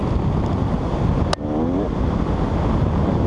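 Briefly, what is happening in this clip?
Dirt bike engine revving hard and changing gears on a rough trail, its pitch climbing and dropping back again and again, under heavy wind and ground rumble on the bike-mounted camera's microphone.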